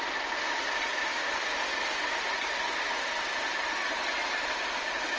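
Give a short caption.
Diesel locomotive hauling a train of coaches away, its engine running with a steady whine and slowly fading as it recedes.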